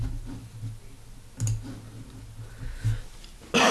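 A few faint clicks over a low hum, then a sudden short cough from a man near the end.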